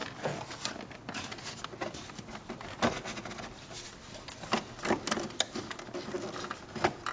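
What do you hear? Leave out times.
The plastic air cleaner housing of a BMW N55 engine being fitted back into place by hand: a run of irregular plastic clicks, knocks and rattles.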